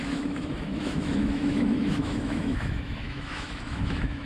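A small inflatable boat's motor running steadily at low speed, easing off a little past halfway, under wind rumbling on the microphone. A short light knock near the end.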